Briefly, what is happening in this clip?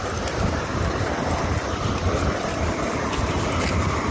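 Outdoor low rumble.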